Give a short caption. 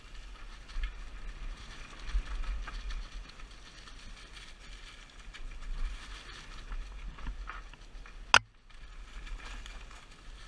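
Mountain bike riding fast down a rough, leaf-covered forest trail, heard from the onboard camera: wind rumbling on the microphone over a steady rattle of tyres and bike on the ground.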